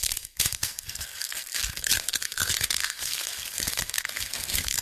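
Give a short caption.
Hands squeezing and crumbling handfuls of brittle black flakes, a dense, dry crackling and crunching.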